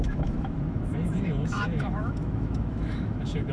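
Road and engine noise inside a moving car's cabin, a steady low rumble, with an indistinct voice speaking briefly about halfway through.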